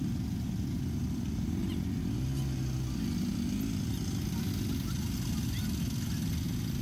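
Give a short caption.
Motorcycle engine running under the rider, heard muffled, its pitch rising and falling with the throttle.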